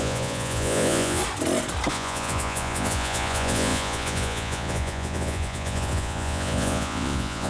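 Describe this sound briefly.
Off-road enduro motorcycle engines running at low revs with irregular throttle blips, as a rider eases the bike over rocks at walking pace.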